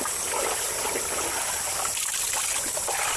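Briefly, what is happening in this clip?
A shallow stream trickles steadily over stones.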